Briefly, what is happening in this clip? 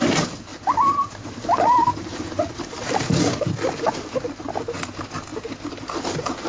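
Guinea pigs chewing cucumber and scrabbling about in wood-shavings bedding, a constant run of small crunches and rustles.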